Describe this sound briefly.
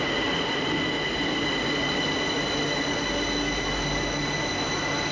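Madrid Metro electric trains in an underground station.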